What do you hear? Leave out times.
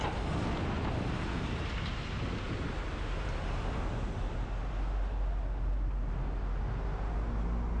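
Busy city street traffic: buses, lorries and cars running past.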